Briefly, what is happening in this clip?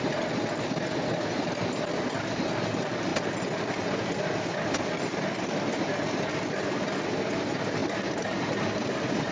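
Padlock-production machining machines running.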